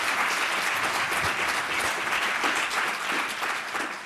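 Audience applauding, a dense steady patter of many hands clapping that begins to die away near the end.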